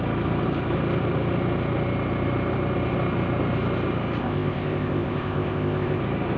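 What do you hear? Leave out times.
Vehicle engine running steadily while riding along, with road and wind noise and a few light knocks.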